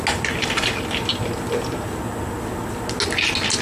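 A utensil stirring a soft mashed-avocado mixture in a bowl: faint wet squishing with light clicks of the utensil against the bowl, coming more often near the end.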